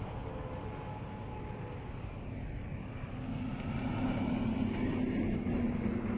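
Highway traffic passing close by: steady tyre and engine noise, growing louder about halfway through as a heavy truck nears, with its steady engine hum.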